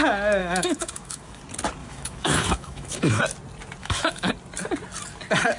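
A man makes a wavering vocal sound as he bites into a spicy tortilla chip. Then come a few short, sharp sounds from his mouth and throat, spread over the next few seconds, as he reacts to the heat.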